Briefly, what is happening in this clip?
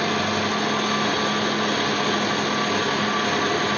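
Belt-driven workshop woodworking machine running steadily with a low hum.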